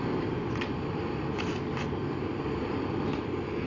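A stick welder's arc through a carbon gouging rod crackling against aluminium as the metal is melted to fill a crack, with a few sharp pops, over the steady roar of a gas blowtorch pre-heating the spot. The arc breaks off at the very end as the rod is lifted.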